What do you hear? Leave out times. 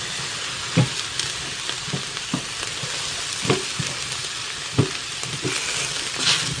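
Beef steaks sizzling on a round metal griddle.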